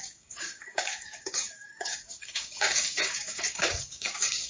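Eating snails cooked in coconut milk: short sucking and smacking noises and snail shells and utensils clicking on plates and a metal bowl, in quick irregular succession.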